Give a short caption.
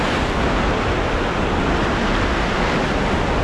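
Steady rush of ocean surf, with wind on the microphone.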